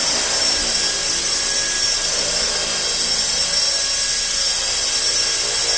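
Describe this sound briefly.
Kyosho EP Caliber M24 electric RC helicopter in flight: a steady, high-pitched whine from its electric motor and rotors.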